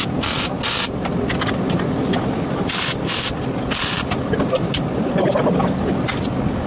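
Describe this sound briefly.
Lincoln Electric MIG welder laying short tack welds on steel frame pieces: brief crackling bursts, a dozen or so spread through, several coming in quick pairs or clusters.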